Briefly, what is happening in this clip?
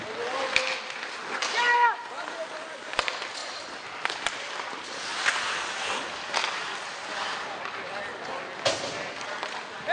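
Ice hockey game in play: sharp clacks of sticks and puck on the ice and boards and skates scraping, under spectators' scattered shouts and chatter.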